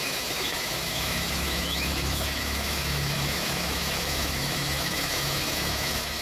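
Whole koi fish (climbing perch) frying in hot oil in an aluminium wok, a steady sizzling hiss.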